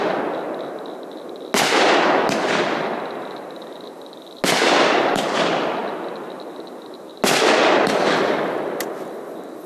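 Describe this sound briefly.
Devastator 500-gram fireworks cake firing shot after shot.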